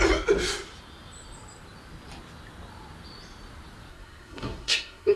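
People laughing, trailing off after about a second. Then quiet room tone with a faint bird chirp, and a couple of short knocks near the end.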